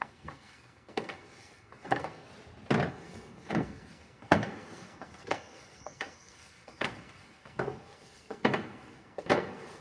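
Slow, even footsteps on a hard floor, a sharp knock a little more often than once a second, each with a short echo.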